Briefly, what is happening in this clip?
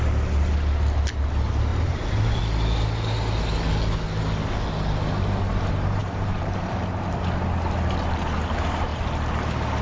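Motorboat engine running steadily in the inlet, a low drone, over the rush of water.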